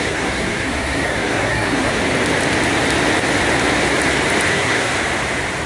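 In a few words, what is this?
engine hum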